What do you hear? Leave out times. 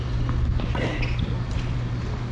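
Tennis rally on a hard court.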